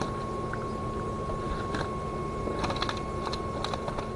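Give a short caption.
Electric fish shocker humming with a steady high tone over splashing and scattered clicks in muddy water.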